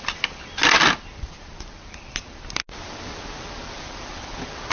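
Carded die-cast cars in plastic blister packs being handled and shuffled in a plastic tub: a short, loud rustle of card and plastic about a second in, a few light clicks, and more rustling near the end.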